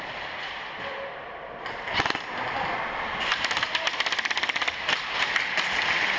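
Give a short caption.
Airsoft electric guns firing.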